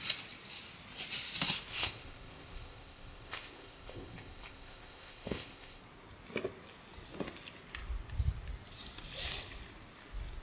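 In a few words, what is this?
insects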